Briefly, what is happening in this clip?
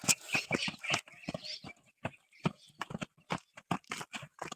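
Footsteps of several runners coming down stone steps in running shoes.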